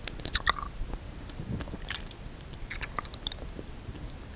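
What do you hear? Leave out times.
Close-miked mouth sounds of a red hard-candy lollipop being sucked and licked: irregular wet smacks and small clicks of lips and tongue on the candy, as it is taken into the mouth and drawn out again.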